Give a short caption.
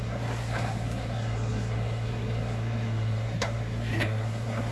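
Amphibious excavator's diesel engine running steadily.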